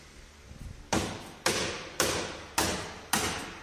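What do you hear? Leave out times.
Repeated hammer blows on metal.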